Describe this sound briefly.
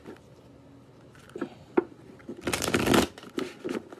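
A tarot deck being shuffled overhand by hand: the cards slide and slap together in a few short bursts, with light clicks of cards and pauses between.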